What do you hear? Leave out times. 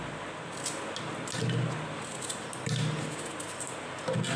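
Raw green mango being cut with a knife, the pieces dropping into an empty plastic mixer jar.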